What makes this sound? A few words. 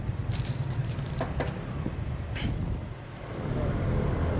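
street noise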